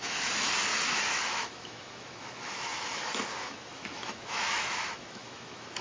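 Cranky crane toy from a wooden train set being wound by its hand crank: three bursts of rough scraping whirr, about a second and a half, a second and half a second long, with a few small plastic clicks between them.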